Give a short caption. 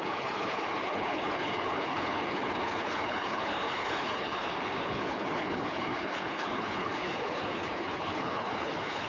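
Freight train of box wagons and container flats rolling past, with a steady clatter of wheels over the rails.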